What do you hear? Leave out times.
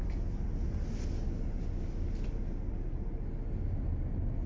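A steady low rumble of running machinery.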